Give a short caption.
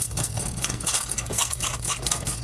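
A hand mixing wet, spice-coated fish pieces in a stainless steel bowl, with the glass bangles on the wrist clinking and jingling in a quick, uneven run of small clicks.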